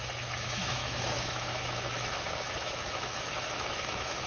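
Cornmeal-battered fish fillets sizzling in a pan of hot oil, a steady crackle of bubbling fat.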